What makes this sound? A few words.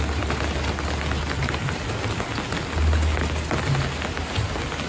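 rain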